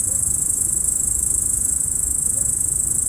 Bourdeau, France - Belvédère, belaudière.
Route du col du Chat virage belvédère, les insectes et les bruits de la vallée paysage sonore au crépuscule. Enregistreur Tascam DAP1 DAT. Extrait d'un CDR gravé en 2006 .